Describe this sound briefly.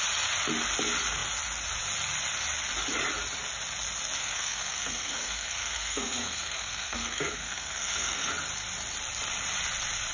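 Flat-bean (canopy bean) stir-fry sizzling in oil in a kadai as it is tossed with a steel spatula, which scrapes and knocks against the pan now and then.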